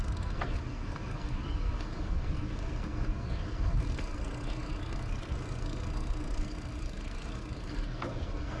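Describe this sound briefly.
Wind rumbling on the microphone outdoors on a bicycle ride, with faint bird chirps. A few short knocks stand out.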